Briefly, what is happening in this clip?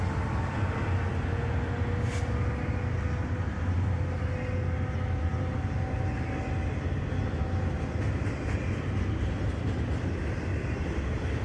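Double-stack intermodal freight cars rolling past on the rails: a steady, loud rumble of steel wheels on track.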